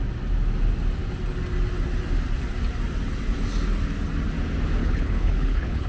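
Steady low rumble of city street traffic, with a brief hiss about three and a half seconds in.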